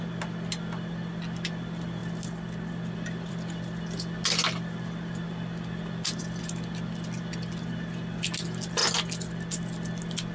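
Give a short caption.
Small hard parts clicking and tapping now and then as they are handled and set into a plastic toolbox drawer insert, with a few sharper clicks, over a steady low hum.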